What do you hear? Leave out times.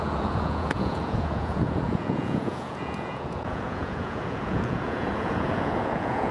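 Road traffic going by steadily, with passing vehicles swelling and fading.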